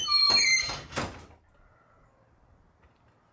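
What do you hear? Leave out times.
Old wooden cabin door being handled: a few knocks and thunks.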